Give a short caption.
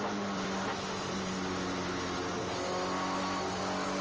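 Race car engine heard from inside the cockpit at full throttle.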